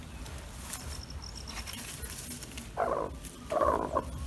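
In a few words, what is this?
duck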